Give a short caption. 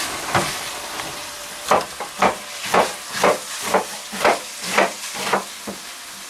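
Kitchen knife chopping cabbage on a cutting board: a few scattered cuts.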